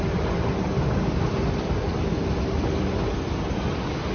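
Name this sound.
escalator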